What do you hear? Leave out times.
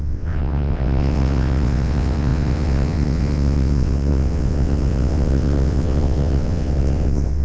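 Ducati motorcycle engine running under way, its note steady at speed, with wind rushing over the microphone.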